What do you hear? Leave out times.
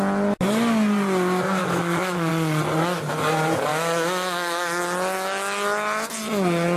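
Touring race cars accelerating hard one after another up a hillclimb, their engines revving high and dropping back at each gear change.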